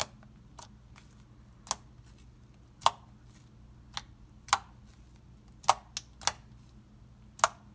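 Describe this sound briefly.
Fingers squeezing and poking homemade glue slime.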